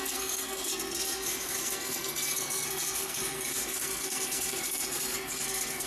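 Heavy-duty CNC lathe running steadily: a continuous machine noise with a few held hums, no breaks or impacts.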